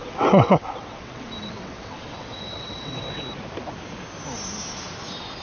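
A person laughs briefly near the start. Then there is faint outdoor background with a faint high-pitched whine that falls in pitch near the end: the electric motor of an F5D pylon-racing RC plane flying far off.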